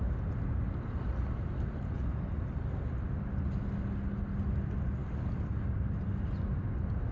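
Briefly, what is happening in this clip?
Steady wind and water noise at a bay shoreline.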